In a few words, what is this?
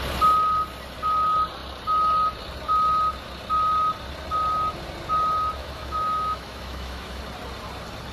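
reversing alarm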